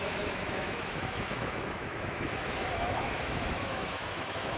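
Wind buffeting the microphone over a steady hum of street traffic.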